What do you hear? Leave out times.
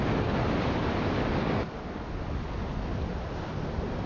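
Sea surf breaking and washing over rocks, with wind buffeting the microphone.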